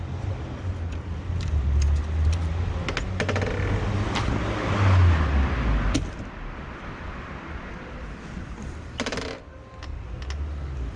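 A car passes on the street, its rumble building to its loudest about five seconds in and then fading. Several sharp metallic clicks and clinks come from the bicycle as its crank is turned by hand.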